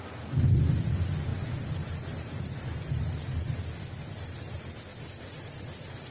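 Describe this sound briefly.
Thunder rumbling over the steady hiss of heavy rain from an approaching thunderstorm.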